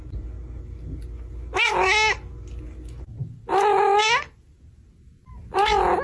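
Domestic cat meowing three times, each meow rising then falling in pitch, the middle one the longest.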